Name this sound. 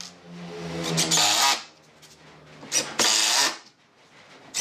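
cordless drill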